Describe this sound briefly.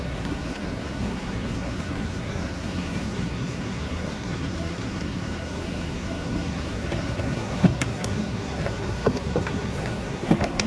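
Scattered clicks, taps and rubbing as a wire wrapped on a flathead screwdriver is worked through a rubber wiring boot under a truck's dashboard, over a steady low rumble.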